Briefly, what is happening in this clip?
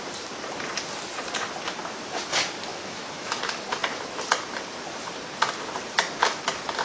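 A steady, rain-like hiss under scattered light clicks and taps, as parts are handled on a small V-twin engine on the bench.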